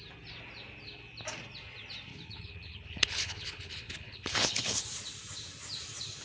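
A bird chirping in a rapid series of short, falling notes, about four or five a second, over a low steady hum, with a few sharp clicks and a brief rustling burst about four and a half seconds in.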